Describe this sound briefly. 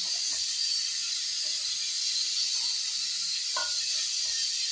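Steady hiss of chicken karahi sizzling in an aluminium pot, with scattered light knocks and scrapes of a slotted spatula stirring the chicken against the pot.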